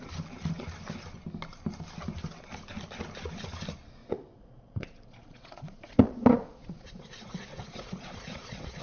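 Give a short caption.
Beer batter being stirred briskly in a mixing bowl, the utensil clicking rapidly against the bowl.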